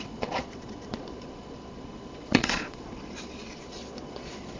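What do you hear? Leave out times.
Basketball trading cards being handled and set down on a stack on a desk: a few short flicks and taps.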